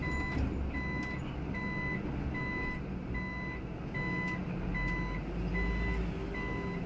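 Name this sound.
turn signal beeper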